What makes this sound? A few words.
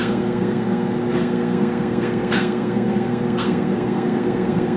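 room tone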